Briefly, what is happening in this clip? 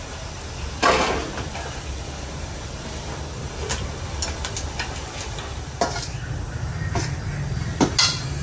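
Shrimp batter fritters deep-frying in hot oil, sizzling, with scattered clinks of utensils against the pot and bowl.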